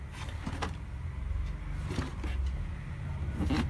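Cardboard motherboard box being handled and turned in the hands, giving a few brief scrapes and taps, the loudest near the end, over a steady low background rumble.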